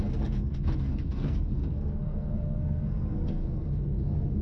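Rally car engine running hard on a gravel stage, heard from inside the stripped cabin, with gravel clattering against the underbody in a dense burst of clicks over the first second and a half and again briefly about three and a half seconds in.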